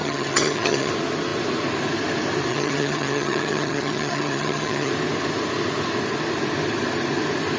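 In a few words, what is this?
frying onions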